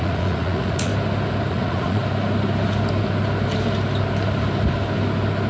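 Steady mechanical background hum with a strong low drone, broken by a light click about a second in and a soft low thump near the end.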